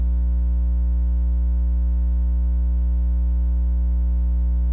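Loud, steady electrical mains hum in the audio feed: a deep buzzing tone with a stack of overtones that does not change at all.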